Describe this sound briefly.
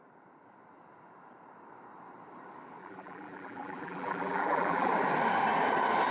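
Passenger train headed by a Siemens Vectron electric locomotive approaching and passing. A faint rumble grows steadily louder.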